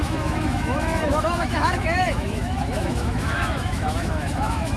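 Several people talking and calling out over a steady low rumble.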